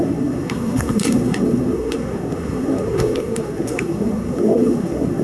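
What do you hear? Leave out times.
A burning wedding dress and the small fire of dry brush beneath it: a steady low rush of flame with scattered crackles and pops.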